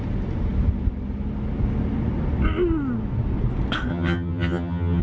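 Steady low rumble of a car heard from inside the cabin, with a woman's short falling 'mmm' of enjoyment about three seconds in as she chews a glazed donut, and a few brief mouth clicks soon after.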